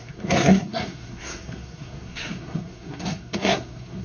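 Rustling of a stiff satin ball gown being moved and tugged at: a handful of short swishes, the loudest about half a second in.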